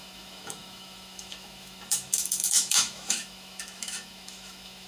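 Metal scraper blade prying a clear polycarbonate print off a 3D printer's bed: a quick run of sharp scrapes and cracks about two seconds in, after a few faint ticks, over a low steady hum.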